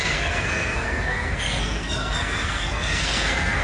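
Several birds calling and chirping, short calls and thin whistled notes scattered over a steady outdoor background hum.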